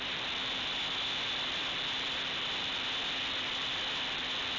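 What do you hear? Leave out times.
Loud, steady hiss with a steady high whine over it, the onboard audio of a small FPV aircraft in flight.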